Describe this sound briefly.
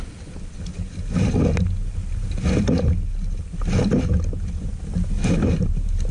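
A man breathing heavily with effort as he ties off and lifts a heavy mesh bag full of crabs.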